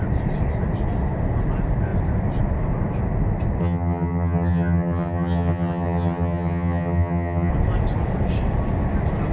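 Steady running noise inside the cabin of an SRT high-speed train: a loud low rumble and rush, with a faint steady high whine and light scattered rattles.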